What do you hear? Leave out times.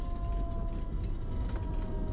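Fire engine's siren winding down.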